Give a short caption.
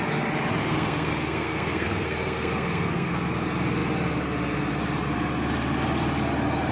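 Diesel tractor engine running steadily under heavy load while pulling a five-shank subsoiler through the ground, with the sound of the shanks tearing through the soil.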